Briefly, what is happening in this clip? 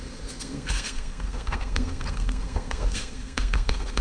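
Pen nib scratching across paper in short strokes.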